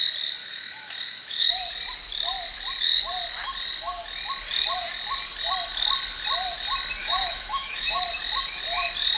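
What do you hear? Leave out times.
A chorus of frogs calling: many short, rapidly repeated calls, a high pulsing chirp and lower rhythmic croaks.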